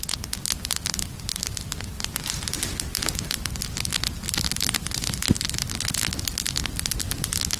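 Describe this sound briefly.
Campfire crackling and popping with many sharp little cracks.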